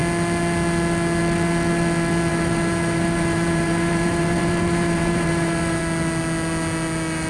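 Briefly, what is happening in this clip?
Electric motor and propeller of a Tek Sumo foam flying wing, heard from on board.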